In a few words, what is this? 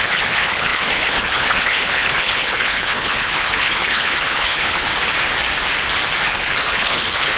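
applause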